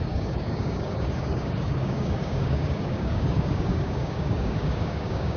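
Steady rush of water churned up by a cruise ship's propeller wash as it pulls away from the quay, with wind buffeting the microphone.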